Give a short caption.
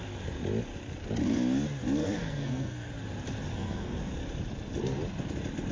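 KTM off-road dirt bike engine under riding load, revving up and down over and over as the throttle is worked, its pitch rising and falling with each burst.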